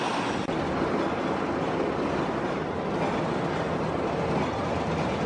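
Steel roller coaster's chain lift running as it hauls a train up the lift hill: a steady, dense mechanical rattle.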